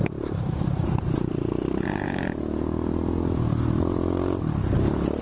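The single-cylinder four-stroke engine of a 2015 SSR 125cc pit bike running close to the microphone as it is ridden, its pitch rising and falling with the throttle, with a brief higher tone about two seconds in.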